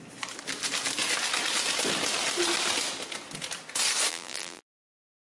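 Paper sachets of baking powder being torn open and emptied over a sieve: a rapid crackling, rustling run of sharp ticks, then a second short burst, cutting off suddenly near the end.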